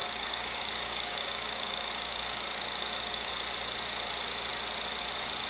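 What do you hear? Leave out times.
16 mm film projector running: a steady mechanical whirring clatter with a constant high whine.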